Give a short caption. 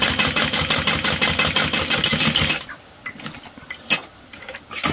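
Juki industrial sewing machine stitching through layers of vinyl. Two short bursts of backstitching come first.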